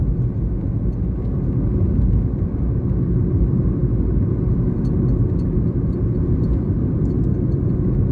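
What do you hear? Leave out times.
Steady low rumble of a car's engine and tyres on the road, heard from inside the cabin while driving.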